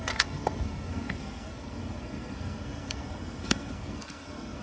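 Steady low rumble with a few sharp clicks and taps, several about half a second in and one near the end.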